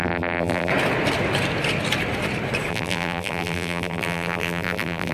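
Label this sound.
starting signal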